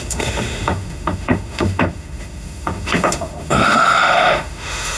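Metal parts and hand tools being handled on a lathe's steel chip tray: several light clinks and knocks, then a short louder scrape about three and a half seconds in.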